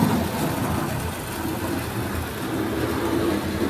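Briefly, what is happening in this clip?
Tri-ang Hornby OO-scale Class 31 model diesel locomotive running at speed with its coaches on full-wave power: a steady whirr of its electric motor and rumble of wheels on the track, a noisy-running model.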